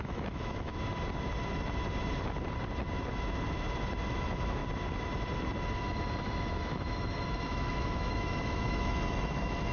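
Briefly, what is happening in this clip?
Cabin noise of a UH-60 Black Hawk helicopter in flight, powered by twin turboshaft engines: a loud, steady roar of rotor, engines and rushing air, with a steady high-pitched whine over it.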